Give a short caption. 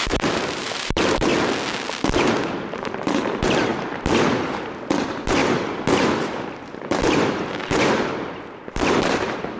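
Klasek Best Price 100/30 compound fireworks battery, a 100-shot, 30 mm F3 cake, firing a rapid, unbroken run of aerial shots.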